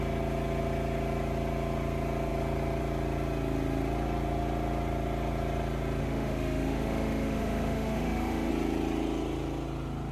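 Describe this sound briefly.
An engine running steadily under light load, its pitch shifting a few times.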